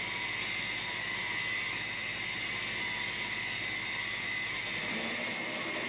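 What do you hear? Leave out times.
Electric grinder running steadily and grinding the steel of a knife blade made from a Heller farrier rasp, the blade throwing sparks; the sound shifts a few times as the blade is pressed on and eased off.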